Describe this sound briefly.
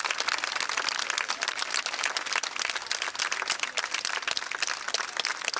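Crowd of spectators applauding, a dense, steady clapping.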